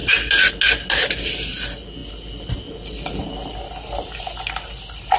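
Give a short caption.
Wooden spoon stirring chopped greenbrier leaves in liquid in a stainless-steel pot, with several bursts of light knocks and scrapes against the pot.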